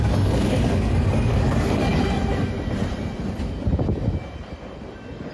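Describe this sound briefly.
Double-stack intermodal freight train's cars rolling past on the rails, with a loud, dense rumble and clatter as it picks up speed.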